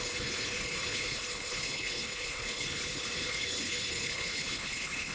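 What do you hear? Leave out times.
Helicopter cabin noise from the inside: the steady rush of the turbine and rotor with several steady high whines over it, running unchanged.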